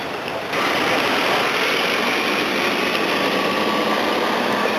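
Engine of a flatbed tow truck idling, a steady running sound that steps up in level about a second in.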